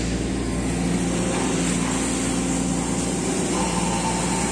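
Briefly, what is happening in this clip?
SANY SY215C excavator's diesel engine running steadily under load while the boom and bucket dig a trench in wet mud, heard from the operator's cab.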